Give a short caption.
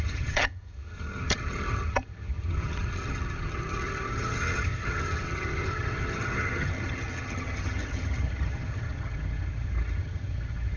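Honda CRF50 pit bike's small single-cylinder four-stroke engine running under hard riding, revving up and down through the gears, with wind buffeting the helmet-mounted microphone. Several sharp knocks cut through.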